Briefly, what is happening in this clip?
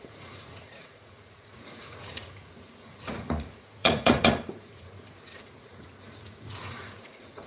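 Long wooden spoon stirring thick tomato sauce in a large aluminium pot, knocking and scraping against the pot's side and bottom in scattered short strokes.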